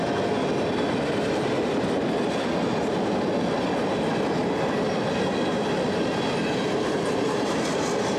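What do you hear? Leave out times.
Freight cars rolling past at a grade crossing.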